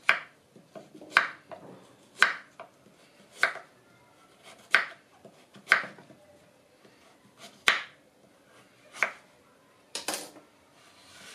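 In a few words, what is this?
knife chopping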